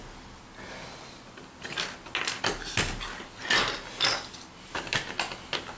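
Plastic Mega Bloks building pieces clicking and clattering against each other and the tabletop as they are handled. The clacks come in an uneven run from about one and a half seconds in, the loudest about three and a half seconds in.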